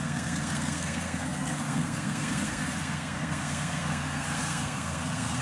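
Kubota DC-70 rice combine harvester running steadily while cutting and threshing rice, its diesel engine droning evenly under load.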